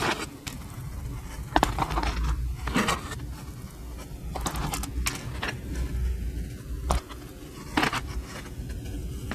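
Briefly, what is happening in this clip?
Hands handling and setting out doughnuts on a table: scattered soft scrapes, rustles and light taps over a steady low rumble.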